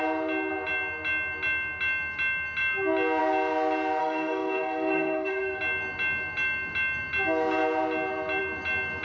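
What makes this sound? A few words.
crossing bell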